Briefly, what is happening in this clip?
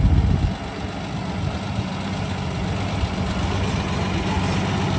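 Engine of an old military truck running at low speed as it creeps closer, a steady low drone growing gradually louder.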